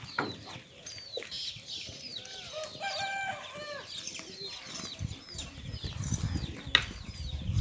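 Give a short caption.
Many small birds chirping in a steady stream of short, high, falling chirps.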